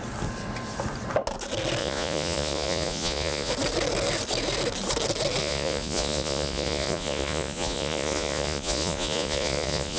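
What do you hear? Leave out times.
Roll laminator running, its rollers drawing printed sign sheets and laminating film through.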